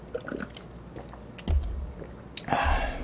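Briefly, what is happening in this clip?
A man drinking from a glass with soft swallows.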